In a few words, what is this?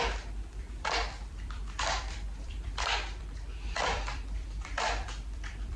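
playing cards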